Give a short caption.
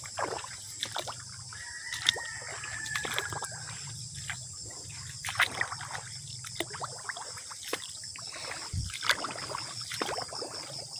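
Irregular squelching and sloshing footsteps through a wet, muddy rice paddy, with grass swishing against the legs, over a steady high insect buzz.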